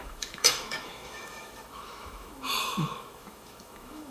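Knife and fork clicking once against a china dinner plate, then a sharp breath through the nose from someone chewing food he finds disgusting.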